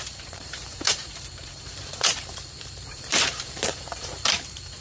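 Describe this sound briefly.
Footsteps crunching through dry brush.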